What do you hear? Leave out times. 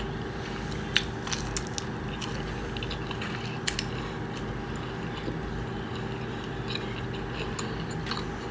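Close-up chewing and biting of pizza: small wet mouth clicks and crunches scattered through, over a steady low hum.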